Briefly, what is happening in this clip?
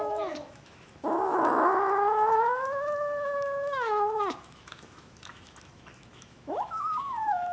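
Bengal kitten yowling in long, drawn-out calls, each dropping in pitch as it ends.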